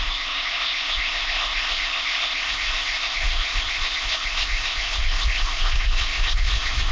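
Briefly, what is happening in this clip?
Small cast metal ingot rubbed back and forth on sandpaper, a steady rhythmic scratching.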